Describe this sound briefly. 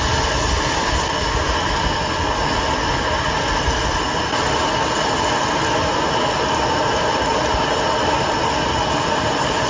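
Whole battered webfoot octopus deep-frying in a pot of hot cooking oil: a steady, even sizzling hiss with a low hum beneath.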